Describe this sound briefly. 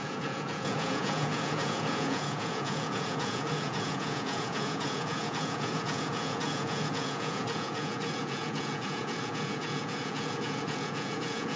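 Epilog laser engraver raster-engraving a photograph into wood: the laser head's carriage sweeps back and forth at speed, a steady mechanical whirr with a rapid, even beat as the head reverses at each line.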